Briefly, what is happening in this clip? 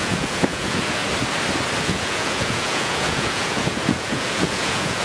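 Storm waves on Lake Superior breaking and washing over shoreline rock, in a high wind gusting up to 50–60 mph. The wind buffets the microphone in frequent short, low jolts over a loud, steady rush of surf and wind.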